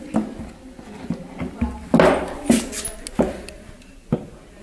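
Plastic bottle knocking and crinkling as a Labrador puppy bites and pushes it, in scattered short clicks and knocks, with a louder burst about two seconds in.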